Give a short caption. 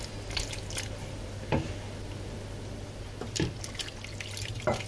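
A wooden spoon stirring raw cubes of pork fat in a metal pot.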